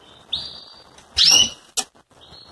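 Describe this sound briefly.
Pintagol, a hooded siskin × canary hybrid, giving short single-note chirps several times, each a brief high note.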